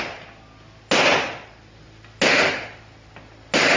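Four pistol shots from a Rock Island Armory Tac Ultra FS HC, evenly spaced about a second and a quarter apart. Each shot sharply cuts in and rings out in the echo of an indoor range.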